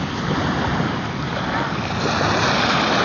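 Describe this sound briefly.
Sea waves breaking and washing onto a beach.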